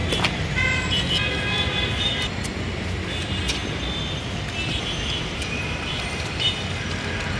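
Road traffic rumbling steadily, with several short horn toots. A few sharp clicks sound over it.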